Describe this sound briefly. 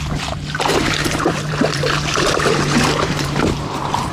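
Handling noises aboard a fishing kayak.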